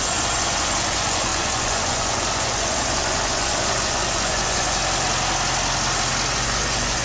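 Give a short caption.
Supercharged LS2 V8 fitted with a Magnacharger supercharger, idling steadily and smoothly.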